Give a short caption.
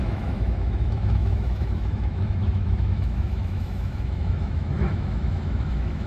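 Drag-racing muscle car engines running loud at the starting line.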